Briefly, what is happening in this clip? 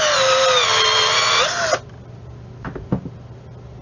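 Cheap 18-volt cordless drill running at its unloaded top speed, a steady high whine.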